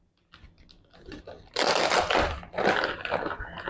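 Thin protective packaging wrap being crinkled and pulled off a small boxed item by hand. There are a few faint rustles at first, then loud crinkling in several surges from a little under two seconds in.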